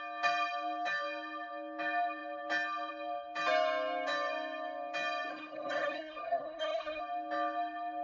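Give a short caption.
A ring of four hand-rung church bells (the largest in A, cast by De Poli in 1921; the other three cast by Paolo Capanni in 1951) ringing together in a pealing pattern.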